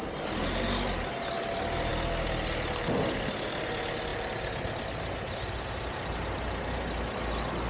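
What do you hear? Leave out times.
A vehicle engine running with a steady low rumble.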